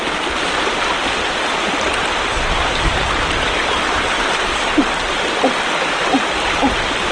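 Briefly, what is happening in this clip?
Shallow stream rushing and gurgling steadily over rocks.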